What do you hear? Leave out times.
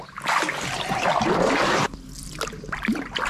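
Kayak paddle strokes: the blade dipping and splashing, with water trickling and dripping off it, in two spells of strokes.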